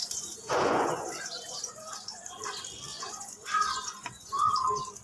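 A metal spatula handling fried brinjal slices on a plate: one short scrape about a second in, then a few faint short sounds.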